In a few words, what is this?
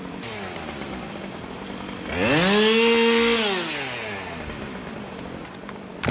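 chainsaw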